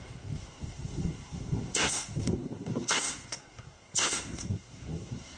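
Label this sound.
nail gun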